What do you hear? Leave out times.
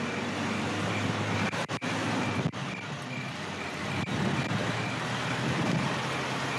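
A minivan's engine running as the van drives slowly up a narrow street, a low steady hum under road and engine noise.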